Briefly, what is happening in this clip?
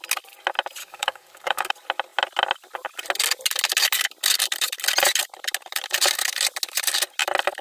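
Dusting by hand: a microfiber cloth rubbing and wiping over furniture and small objects in irregular scratchy strokes. Light clicks and clinks come as items are picked up and set down.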